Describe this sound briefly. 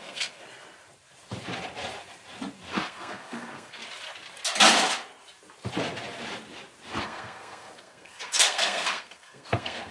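A grain barrel banging around: a run of irregular knocks and thumps.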